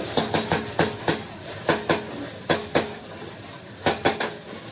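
Hand hammer striking the steel shell of an air-compressor tank near the seam with its dished end cap: about a dozen sharp metallic blows in irregular bursts, each with a short ring, the last ones about four seconds in.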